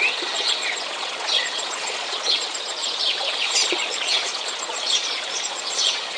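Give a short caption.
Mountain stream rushing steadily over rocks, with small birds chirping again and again above the water.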